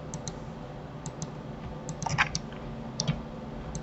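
Scattered clicks of a computer mouse and keyboard, several in quick pairs a fraction of a second apart, with a busier cluster about two seconds in, over a faint steady hum.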